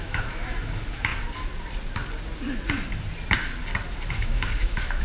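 Basketball bouncing on a concrete court during dribbling: sharp, irregular knocks that come quicker in the second half, over a low hum of crowd noise.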